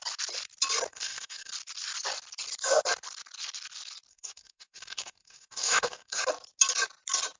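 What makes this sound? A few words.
spatula in wok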